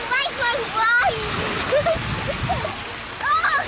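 A small child's high squeals and laughter, several times, over the steady wash of small waves and splashing in shallow sea water.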